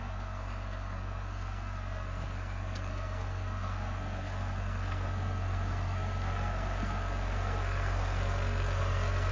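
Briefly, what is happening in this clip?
Steel-drum road roller's diesel engine running while it compacts the subgrade, growing steadily louder as it comes close.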